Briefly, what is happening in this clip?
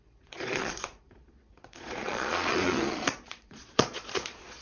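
Cardboard shipping box being opened by hand.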